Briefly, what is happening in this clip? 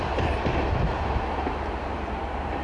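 Sangi Railway electric train passing, its wheels clattering over the rail joints.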